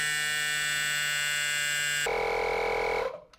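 Makita DMP180 18V cordless tyre inflator's compressor running with a steady high whine while pumping up a wheelbarrow tyre. Its tone changes about two seconds in and it stops about a second later, having reached the set 30 psi.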